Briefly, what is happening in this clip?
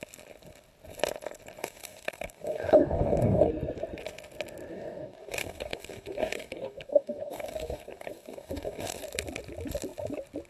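Gravel and cobbles being dug and shifted by a gloved hand underwater, heard through the camera underwater: stones clicking and scraping against each other over murky water gurgling.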